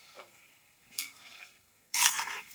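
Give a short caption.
Cooking utensil knocking and scraping in a pot of vegetables as they are stirred: a few faint, scattered clicks.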